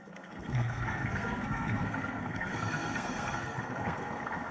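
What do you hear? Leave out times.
Scuba diver breathing underwater through a regulator.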